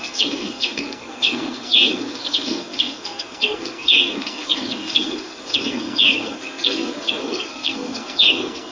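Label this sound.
marker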